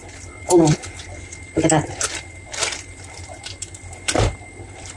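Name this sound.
water tap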